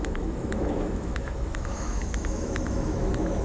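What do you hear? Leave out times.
Scattered faint clicks at irregular intervals over a steady low rumble of background noise.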